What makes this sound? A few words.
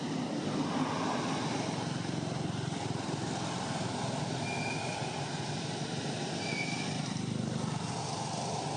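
vehicle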